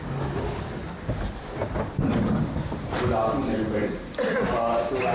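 A few faint knocks, then a sharp thump about two and a half seconds in, then a man's voice starting to speak at the microphone.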